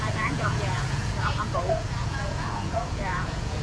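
An engine running steadily close by with a low hum, under faint, indistinct voices.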